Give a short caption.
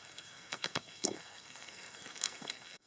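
Light clicks and taps of thin bamboo strips being trimmed with a knife and woven around a frame of bamboo stakes.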